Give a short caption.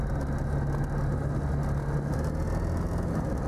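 Rotax 912 80 hp four-cylinder engine and propeller of an ICP Savannah ultralight running steadily, heard from inside the cockpit.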